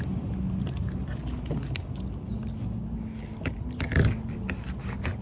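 Fillet knife cutting through a mahi-mahi's flesh and skin on a plastic table: irregular small clicks and scrapes from the blade, with a louder cluster of crackles about three and a half seconds in.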